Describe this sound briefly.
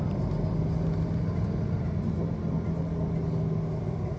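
City bus driving, heard from inside the passenger cabin: steady engine and road noise, with the engine note shifting in pitch several times as the bus changes speed.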